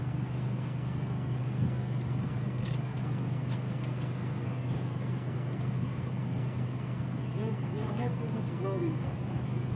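A steady low machine hum throughout, with faint snips of hair-cutting scissors. A brief distant voice comes near the end.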